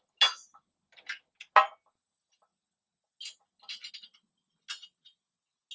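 Metal clanks and clinks of three-point hitch pins and the steel auger frame being worked loose by hand: three loud knocks in the first two seconds, then a scatter of lighter, ringing clicks.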